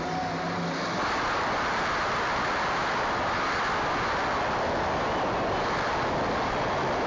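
Monster truck engine running loud, heard through a phone's microphone, growing louder and rougher about one and a half seconds in and staying at full volume.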